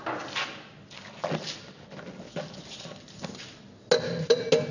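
A hand scraping and knocking inside a large steel mixing bowl, with metal rubbing and clanking, louder and ringing for a moment about four seconds in.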